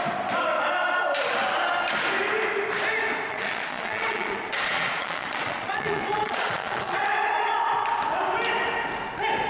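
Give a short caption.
Ball hockey play on a gym's hardwood floor: frequent sharp clacks of sticks and the plastic ball hitting the floor and walls, with players' voices calling out, all echoing in the large hall.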